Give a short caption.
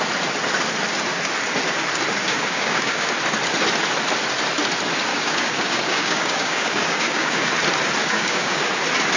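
Hail and rain pelting down in a dense, steady patter, with scattered sharper ticks of hailstones hitting.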